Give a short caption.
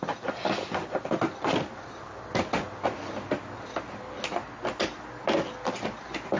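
Tape being picked at and pulled off a toy figure box, with irregular crinkles, scrapes and clicks of the packaging.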